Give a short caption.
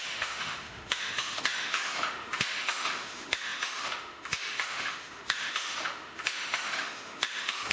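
Wooden fly-shuttle handloom being worked.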